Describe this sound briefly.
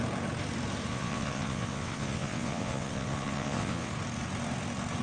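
Motorised grass chopper (pencacah rumput) driven by a small stationary engine, running steadily while green grass stalks are fed in and chopped into fodder.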